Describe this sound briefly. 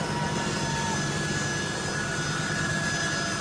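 Boeing C-17 Globemaster III's four turbofan jet engines running, a loud steady roar with a high whine on top.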